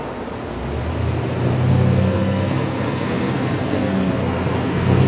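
Passing street traffic, with car engines running by and a low hum that rises and falls.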